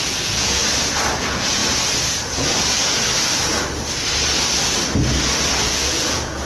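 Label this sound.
paint roller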